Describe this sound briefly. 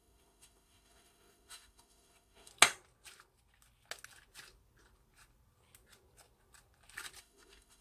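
Slime being kneaded, folded and stretched by hand: irregular sticky crackles and small pops.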